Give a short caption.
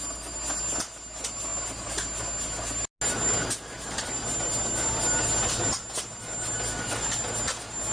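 Atlas stationary steam engine running, its valve gear and moving parts making a rapid, even clicking over a steady mechanical noise and a thin high hiss.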